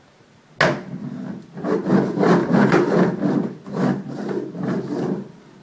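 A plastic toy truck knocked down onto a wooden TV stand about half a second in, then pushed along the wood in several strokes, its wheels rumbling and scraping on the surface.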